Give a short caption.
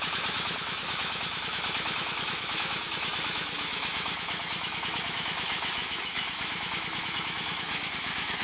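Small tractor engine running steadily under work.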